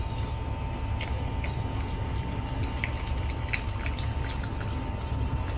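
Beagle eating a soupy chicken-and-rice broth from a bowl: faint, irregular wet lapping and chewing clicks over a low steady hum.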